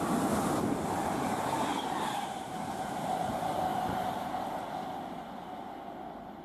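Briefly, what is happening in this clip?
Class 321 electric multiple unit passing.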